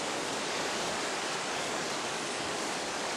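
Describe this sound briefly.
Hurricane winds and heavy driving rain making a loud, steady rushing noise on a camcorder microphone.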